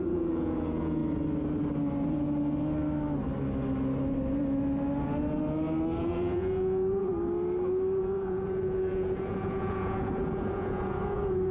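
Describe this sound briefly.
Racing sport bike's engine running hard on track. Its pitch climbs and falls as it accelerates and slows, with several sudden steps in pitch at the gear changes.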